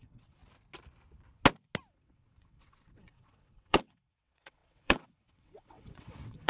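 Shotguns firing: about six sharp shots spread over several seconds, some loud and some fainter.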